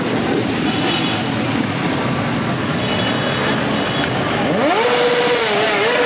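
Motorcycle engines running in slow procession over a steady rush of engine and wind noise; about four and a half seconds in, a motorcycle revs up sharply and holds high revs.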